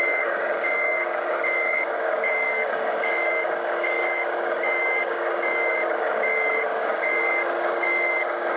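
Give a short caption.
Reversing alarm on a radio-controlled model truck beeping in an even, steady train over the whine of the model's motors and gears.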